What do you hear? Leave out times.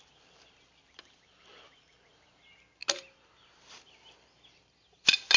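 Scattered metal clinks and knocks of hand tools being handled: a large adjustable wrench is moved and laid down among other tools in a bucket.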